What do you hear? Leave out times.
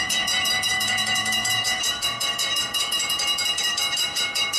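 Level crossing bells ringing rapidly while the half-barriers lower.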